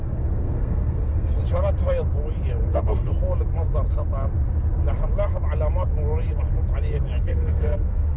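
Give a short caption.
Car driving, heard from inside the cabin: a loud, steady low rumble of road and engine noise with a man's voice talking over it.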